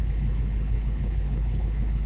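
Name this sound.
car engine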